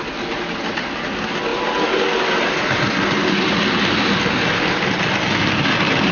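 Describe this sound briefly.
Model railway goods train of wagons rolling along the track with a light clickety-clack.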